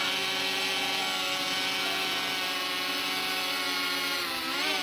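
Cfly Faith 2 quadcopter's motors and propellers whining steadily in flight, their pitch dipping and rising again near the end as the throttle changes.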